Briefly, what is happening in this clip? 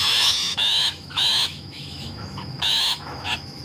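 Long-tailed shrike (pentet) calls from a bird-trapping lure recording: loud, harsh call notes in many short bursts with brief gaps, and some quick warbling phrases between them.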